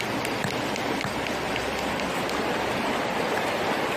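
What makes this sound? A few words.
stones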